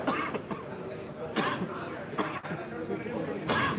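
People talking in the background of a badminton hall, broken by four short, sharp sounds spread roughly a second apart.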